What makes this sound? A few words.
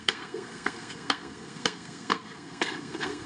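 utensils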